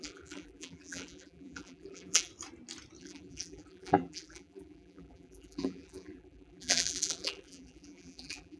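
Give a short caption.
Close-up chewing of crisp raw green mango, with irregular crunches throughout and a few louder bites, over a faint steady low hum.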